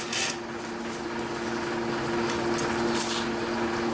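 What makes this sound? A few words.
draining liquid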